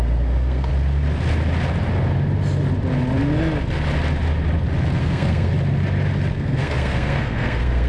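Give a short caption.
Lorry engine running steadily under load, heard inside the cab, with heavy rain and road spray hissing over it. The engine drone swells for stretches and eases back as the load changes.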